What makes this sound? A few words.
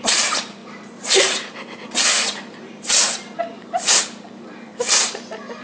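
cat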